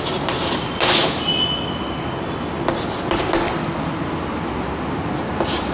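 Chalk writing on a chalkboard: faint scratching of the chalk stick with a few sharp taps against the board.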